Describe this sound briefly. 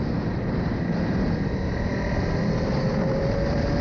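Triumph Tiger 800 XCX's three-cylinder engine at track speed.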